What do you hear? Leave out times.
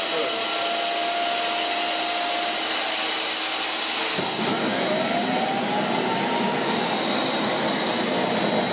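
Homemade LPG-fired turbine jet engine built around a vacuum cleaner motor, running with a steady rush of air and burner flame.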